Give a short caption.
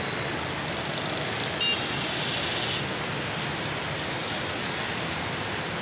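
Steady distant city road-traffic noise.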